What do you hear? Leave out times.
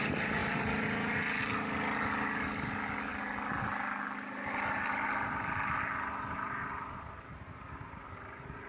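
Falconar SAL Mustang, a scale P-51 Mustang replica light aircraft, making a low fly-by with its piston engine and propeller running.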